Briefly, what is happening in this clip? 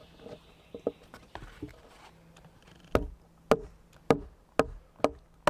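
Wolfgangs W1 full-tang knife chopping and splitting wood.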